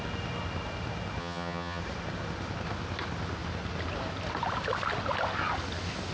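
Steady low wind rumble on the microphone, with a single click a little past the middle and a brief flurry of small irregular sounds about four seconds in.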